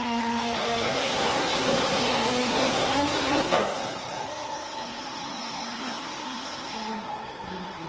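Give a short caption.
Diesel engine of a John Deere 830 pulling tractor running hard under load on a pull, its note climbing slowly.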